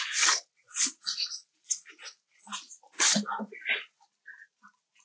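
Macaque monkeys making short, irregular calls and squeaks, mixed with brief scuffles in dry leaves on the ground.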